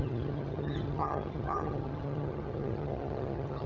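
Two short dog barks, about half a second apart, a little over a second in, over a steady low hum.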